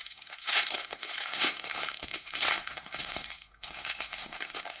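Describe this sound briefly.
A foil trading-card booster pack being torn open and crinkled by hand.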